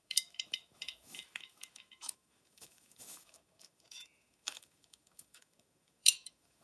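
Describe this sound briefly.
Small metal clutch parts of a dirt bike (spring bolts, springs, the cover) being handled, giving irregular clicks and clinks, with crinkling of plastic sheeting underneath.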